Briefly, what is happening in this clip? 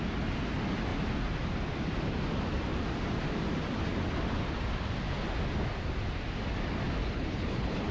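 Sea surf washing onto a sandy beach as a steady rushing noise, with wind on the microphone.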